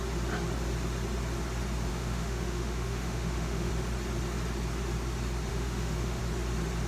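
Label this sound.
hum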